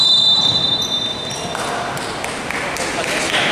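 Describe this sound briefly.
Basketball game sounds echoing in a large sports hall: the ball bouncing on the wooden court, short high squeaks of sneakers, and players calling out.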